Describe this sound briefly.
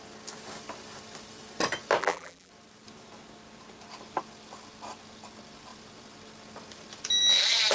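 Light knocks and clatter of panels and parts being handled.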